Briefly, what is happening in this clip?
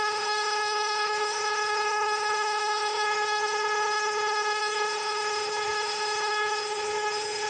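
Federal Signal Model 2 dual-tone siren holding its steady Alert tone at full speed: a loud, unwavering chord. It is pitched lower than is normal for this model.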